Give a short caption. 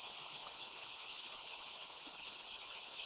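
Cicadas in a steady, high-pitched chorus that runs on without a break.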